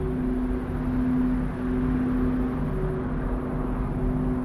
Soundscapes > Urban
Empty Streets
Droning atmospheric urban track.
ambient, urban